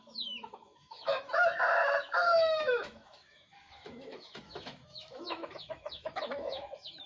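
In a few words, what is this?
rooster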